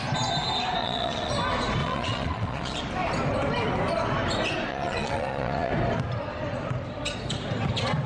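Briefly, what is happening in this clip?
Live basketball game sound in a large echoing gym: a ball bouncing on the hardwood court.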